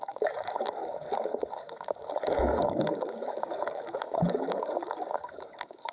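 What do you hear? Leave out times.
Water sloshing and gurgling as heard by a camera held just under the surface. Dense crackling clicks run throughout, with a few dull thumps.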